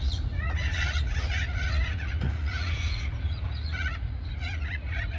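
Birds calling in short, repeated high-pitched bursts, roughly one a second, over a steady low rumble.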